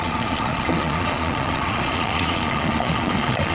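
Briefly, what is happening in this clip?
Steady outdoor background noise with a few light knocks in the latter half.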